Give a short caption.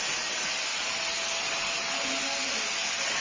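Handheld electric angle grinder running steadily, its disc grinding the surface of a painted steel bar: a continuous high-pitched whine over a harsh grinding hiss.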